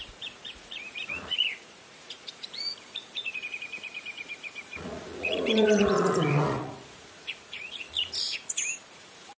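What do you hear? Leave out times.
A run of animal calls in separate clips.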